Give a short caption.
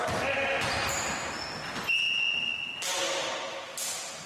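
Basketball bouncing on a wooden gym floor during play, with many short high-pitched sneaker squeaks and players calling out.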